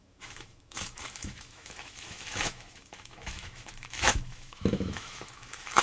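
Plastic parcel packaging crinkling and tearing as it is pulled open and unwrapped by hand. The rustling starts about half a second in and comes in irregular crackles, with a few louder rips and crunches.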